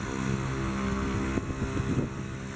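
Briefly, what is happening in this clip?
Hughes 500 (MD 500) helicopter running with its rotor turning, a steady turbine whine over the beat of the rotor blades.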